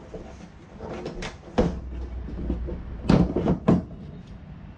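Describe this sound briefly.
Plastic back cover of a Samsung TV being fitted and pressed into place: handling clatter with a series of sharp plastic knocks.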